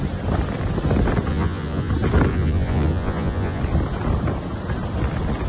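Strong wind buffeting the microphone in steady gusts, over the rush of rough surf.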